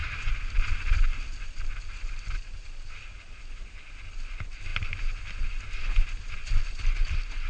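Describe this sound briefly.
Propain Tyee enduro mountain bike riding fast downhill over a leaf-covered trail, heard from a helmet-mounted camera: wind buffets the microphone in a gusty rumble while the tyres hiss through dry leaves and the bike clatters over bumps in short knocks.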